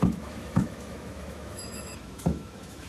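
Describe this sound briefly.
A series of about eight irregular dull knocks or thuds over a steady low background hum.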